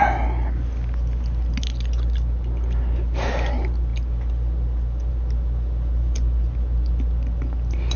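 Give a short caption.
Hands handling the small metal parts of a gutted pin-tumbler lock over a rubber mat: scattered light clicks and scrapes.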